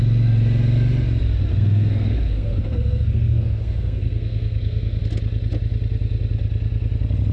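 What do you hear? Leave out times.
Engine of a 2011 Polaris Sportsman 850 Touring ATV, a twin-cylinder, running under way. Its pitch rises and falls several times with the throttle.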